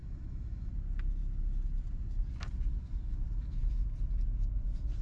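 Steady low rumble of a car running, heard from inside the cabin, with a few sharp crinkles of paper sheets being handled, most of them in the last second or two.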